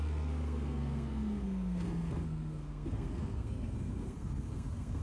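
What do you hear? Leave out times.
Bearhawk bushplane's piston engine and propeller heard inside the cockpit, running steadily with small shifts in pitch as the power is adjusted.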